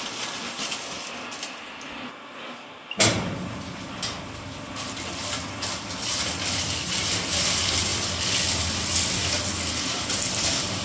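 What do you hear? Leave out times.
Dual-shaft shredder shredding pharmaceutical blister packs.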